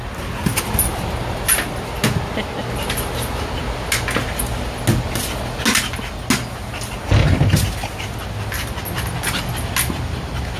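A dog playing with a large hard plastic ball, pushing and mouthing it across artificial turf: a string of irregular knocks and thumps from the ball, the loudest about seven seconds in, over a steady rushing background.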